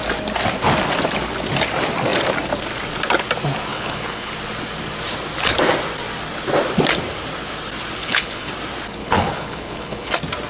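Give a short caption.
Chicken frying in a cauldron of hot oil with a steady hiss.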